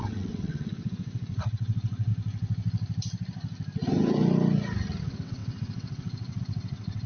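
Small motor scooter engine idling with a steady low putter. It briefly gets louder about three and a half seconds in, then cuts off near the end, followed by a couple of sharp clicks.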